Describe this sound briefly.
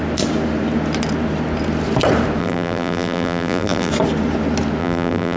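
A hand-held cutter snipping styrene plastic strip into small pieces: a few sharp snips.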